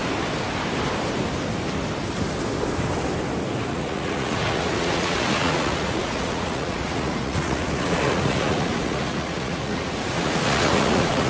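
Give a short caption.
Ocean surf.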